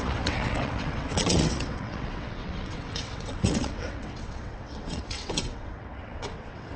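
Steel fencing blades clicking and clashing in a sparring exchange, a few scattered strikes with the loudest about one and a half seconds in.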